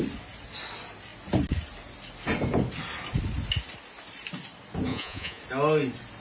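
Dull thumps and knocks from a loaded barbell during back squat reps, and a short vocal sound from a person about five and a half seconds in. Under it runs a steady high-pitched insect drone.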